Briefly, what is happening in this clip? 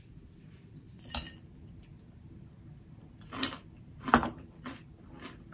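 Metal spoon clinking against a glass dessert cup while scooping granola and yogurt: a handful of light clinks.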